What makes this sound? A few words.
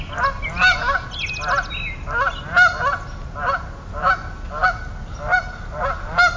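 birds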